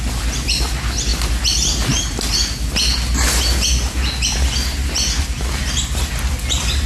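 Birds calling with many short, high chirps, about two a second, over a steady low rumble.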